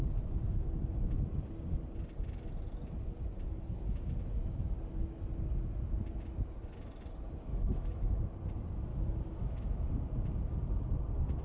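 Low, gusty rumble of wind on the microphone over the distant engine noise of a twin-engine jet airliner on final approach, with a steady hum that stops about nine and a half seconds in.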